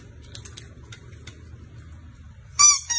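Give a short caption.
Husky puppy howling in several short, high-pitched, wavering calls, with pauses between them.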